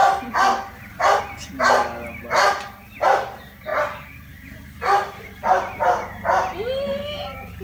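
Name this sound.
dog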